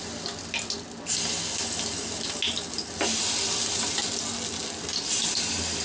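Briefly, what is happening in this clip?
Semolina vegetable batter sizzling in hot oil as it is spooned into the cavities of a non-stick appe pan. The hiss steps up each time a new spoonful goes in, with a few light clicks of the steel spoon against the pan.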